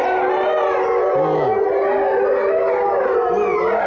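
A pack of Chinese wolves howling in chorus: many overlapping howls rising and falling in pitch, with one long level note held underneath.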